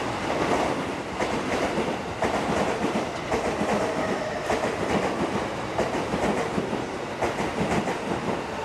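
E233-series electric commuter train passing close by, with a steady running noise and wheels clicking over rail joints every second or so. The sound cuts off abruptly at the very end.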